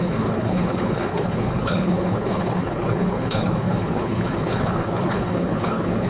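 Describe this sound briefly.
A metal spoon stirring a thick marinade in a glass bowl, ticking and clinking irregularly against the glass, over a steady low hum.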